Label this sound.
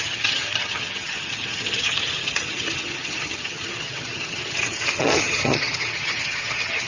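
frying pan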